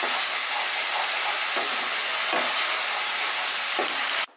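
Spice masala of onion, tomato and ground spices sizzling in mustard oil in a non-stick wok, stirred and scraped with a flat spatula: a steady sizzle with a few spatula strokes. It is the masala being fried down (kosha) with a splash of water, and the sound cuts off suddenly near the end.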